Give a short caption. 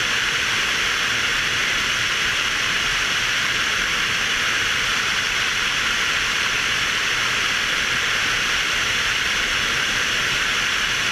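Rush of air past a camera mounted on a sailplane's wing in flight.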